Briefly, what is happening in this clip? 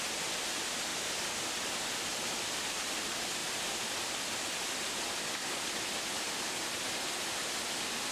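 Waterfall on a forest creek: a loud, steady rush of falling water splashing onto rock and into a pool.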